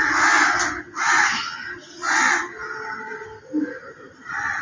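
Crows cawing: about four harsh caws, roughly a second apart, with the last one a little weaker.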